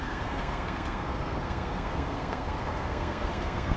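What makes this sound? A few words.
jet airliner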